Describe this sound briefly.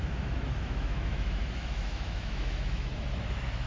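Road traffic passing on a wet road, a steady hiss of tyres.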